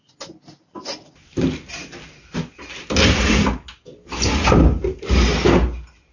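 Steel wire rod scraping and rattling against a galvanized weld-mesh cage as it is threaded through the mesh by hand: a few light clicks, then several rough scrapes and rattles.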